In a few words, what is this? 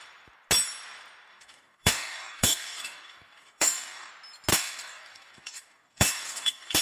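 gunshots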